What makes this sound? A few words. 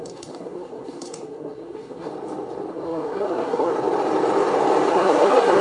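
propane burner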